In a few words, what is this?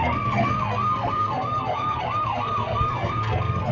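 siren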